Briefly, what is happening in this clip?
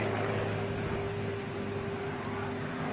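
P-51D Mustang's Packard Merlin V-12 engine and propeller droning steadily as the fighter flies an aerobatic display, heard from the ground.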